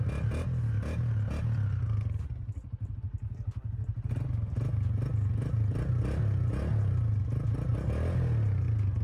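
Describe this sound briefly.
Single-cylinder Honda motorcycle engine running at the exhaust, its rapid pulsing note rising and falling as the throttle is blipped.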